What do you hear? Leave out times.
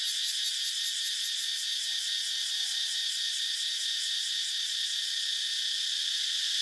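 Cicadas singing: a continuous shrill buzzing drone.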